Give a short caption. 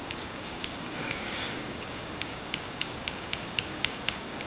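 Prismacolor colored pencil scratching on paper in short flicking strokes, faint and steady, now and then a louder stroke.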